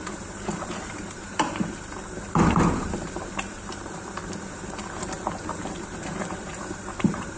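Thick oatmeal-and-chicken porridge bubbling in an aluminium pot while a wooden spoon stirs it, with small scraping clicks. About two and a half seconds in, the spoon knocks once, louder, against the pot.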